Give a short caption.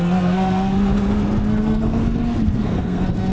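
Fiat 850 Spyder's small four-cylinder engine heard from the open cockpit on an autocross run: it holds steady revs.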